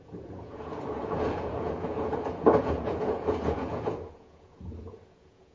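LG front-loading washing machine drum turning for about four seconds, water sloshing and laundry tumbling inside, then stopping, followed by a short low thump about five seconds in.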